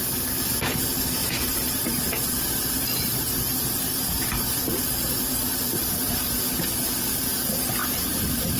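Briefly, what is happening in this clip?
Kitchen tap running steadily into a sink, with a few sharp knocks and clinks against it.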